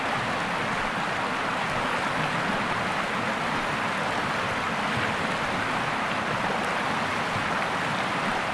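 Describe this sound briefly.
Shallow mountain river running over rocks: a steady, even rush of water.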